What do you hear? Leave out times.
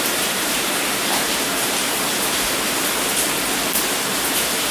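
Steady rain falling.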